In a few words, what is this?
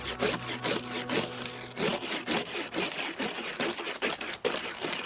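ice scraper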